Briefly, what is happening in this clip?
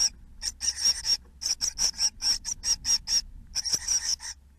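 Blue tit nestlings calling in the nest.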